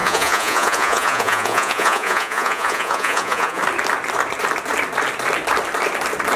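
Applause: a group of people clapping, a dense patter of claps that keeps going.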